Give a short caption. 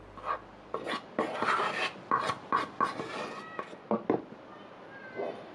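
Wooden spoon and raw chicken pieces knocking and scraping against a glass baking dish as the pieces are arranged: about ten sharp clinks with a short glassy ring, with some scraping between them.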